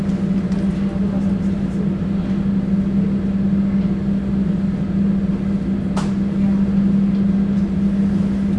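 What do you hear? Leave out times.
AEG/MAN/Siemens DT1 three-phase-drive U-Bahn train standing still, its onboard equipment giving a steady low hum.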